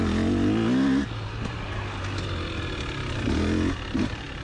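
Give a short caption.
KTM two-stroke dirt bike engine revving up and backing off over and over. The pitch climbs under throttle and drops away each time the throttle is shut.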